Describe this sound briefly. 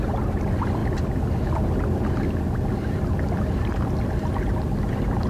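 Steady low hum of a boat engine over a faint wash of water.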